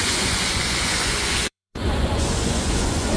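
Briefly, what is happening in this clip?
Large fountain's water jets splashing into a stone basin: a steady rush of water noise.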